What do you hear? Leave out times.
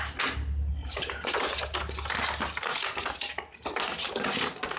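Stiff printed paper rustling and flapping as a warranty card and instruction sheets are handled, in irregular crisp crackles with a few sharper snaps.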